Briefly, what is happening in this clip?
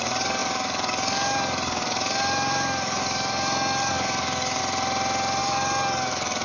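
Case garden tractor's engine running steadily as it drives and pushes dirt with a front loader bucket, with a high whine that wavers slightly in pitch.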